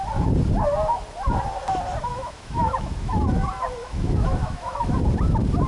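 A pack of boar-hunting hounds baying in full cry, several wavering voices overlapping, the sign that they are running on the scent. Wind buffets the microphone in gusts underneath.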